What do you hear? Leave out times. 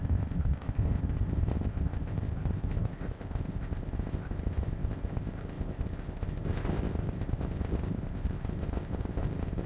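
Wind buffeting the microphone of a camera mounted on a bicycle ridden at speed: a loud, unbroken low rumble.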